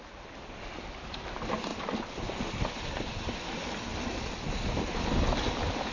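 Wind rushing over the camera microphone on a mountain bike descending a muddy dirt trail, with the tyres on dirt and many small knocks and rattles from the bike over bumps. It grows steadily louder as the bike picks up speed.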